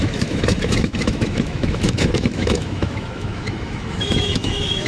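Rickshaw ride on a street: the rickshaw rattles and clatters over the road with steady traffic noise, and a short high tone sounds about four seconds in.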